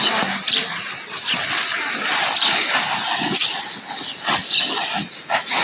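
Short, falling bird chirps about once a second over a faint rustle of the plastic tarp draped on the horse, with a few sharp clicks near the end.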